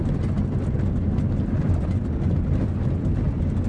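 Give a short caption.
Heard from inside the cabin of a vehicle driving on an unpaved dirt road: steady engine and tyre rumble with many small rattles and knocks.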